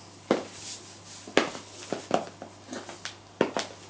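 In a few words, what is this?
high heels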